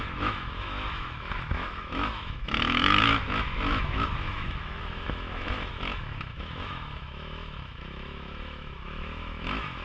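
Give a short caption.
KTM 500 dirt bike's single-cylinder four-stroke engine running as the bike is ridden up a rough dirt fire trail. Two sharp knocks.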